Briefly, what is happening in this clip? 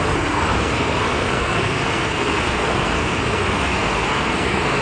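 Floodwater rushing steadily through a street, a continuous even rush of water with no breaks.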